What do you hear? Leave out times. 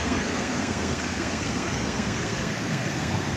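Water pouring through the open spillway gates of a dam.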